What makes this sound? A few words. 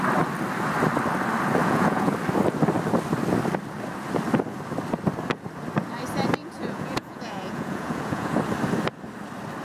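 car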